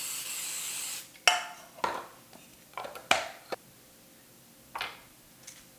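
Aerosol cooking spray hissing steadily from the can for about a second as a metal cake pan is greased. Then about half a dozen sharp clinks and knocks as the metal pan and utensils are set down and handled on a stone counter.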